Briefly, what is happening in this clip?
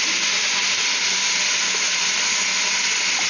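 Mutton pieces sizzling in hot oil in a pot, at the stage where the meat's own water has cooked off and the oil has separated, so the meat fries.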